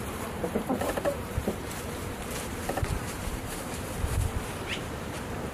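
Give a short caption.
Chickens clucking in short, rapid bouts.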